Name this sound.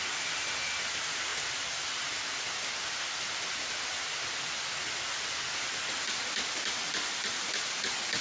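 knocking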